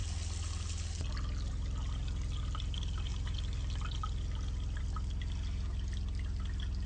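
Water running from a kitchen faucet into a stainless steel sink, flushing bleach sanitizing solution through the RV's fresh-water lines. Under it, the RV's fresh-water pump runs with a steady low hum, and its sound changes about a second in.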